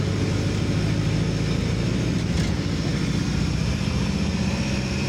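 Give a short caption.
City bus under way, heard from inside the passenger cabin: a steady low engine drone with road noise.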